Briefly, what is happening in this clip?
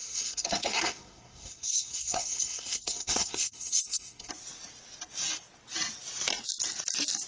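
Handling noise of a phone being moved and propped up on a hard surface: irregular clicks, knocks and rubbing against the microphone.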